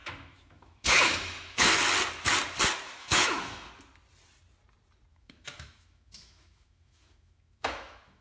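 Air-powered wrench run in several short, loud bursts in the first half, spinning the 18 mm nuts off the pinch bolts on a rear knuckle, followed by a few fainter clicks and knocks.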